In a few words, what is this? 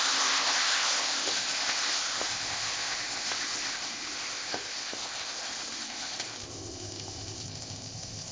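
frying food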